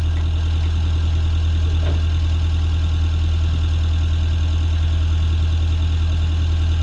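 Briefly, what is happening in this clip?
Motor cruiser's engine running at low speed, a steady low drone.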